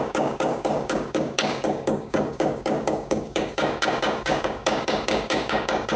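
Steel hammer tapping quickly and steadily, about five or six blows a second, on a steel steering-head bearing race (cup) to start it square into the motorcycle frame's head tube until it sits flush.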